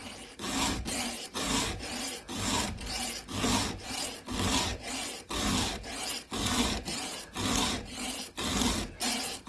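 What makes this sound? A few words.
chainsaw file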